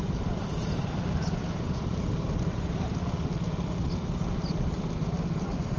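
A vehicle engine running with a fast, even throb, and the clatter of hooves from racing bullocks.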